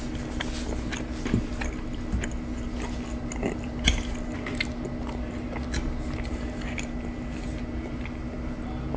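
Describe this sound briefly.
Close-miked chewing and wet mouth sounds of a person eating deep dish supreme pizza, with many small scattered clicks over a steady low hum.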